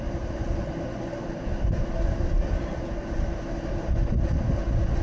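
Steady low rumble with a faint constant hum, broken by a few soft thuds about two seconds and four seconds in as handfuls of banana–coconut filling are dropped into egg batter in a steel saucepan.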